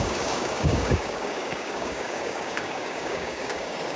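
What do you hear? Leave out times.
River water rushing steadily beneath a footbridge.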